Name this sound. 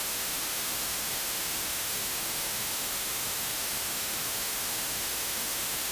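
static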